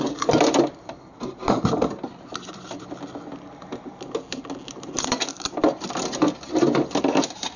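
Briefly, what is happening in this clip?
Handling noise inside a plastic RC boat hull: a mounting block with speed controllers and wiring stuck to it being pried and pulled loose, with irregular scraping, rustling and sharp clicks. The noise comes in two busy spells with a quieter stretch between them.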